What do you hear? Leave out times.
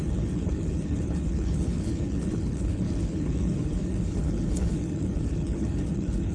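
Boeing 737's CFM56 jet engines at takeoff thrust together with the rumble of the wheels on the runway, heard from inside the cabin during the takeoff roll. It is a loud, steady, deep noise with faint steady engine tones above it.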